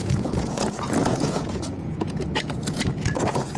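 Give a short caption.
A cardboard case being cut open with a box cutter and pulled apart: irregular scraping, tearing and crackling of cardboard with sharp clicks.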